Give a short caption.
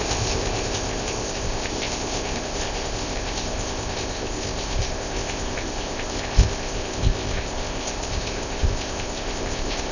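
Steady rain falling, with several low rumbles of thunder swelling and fading.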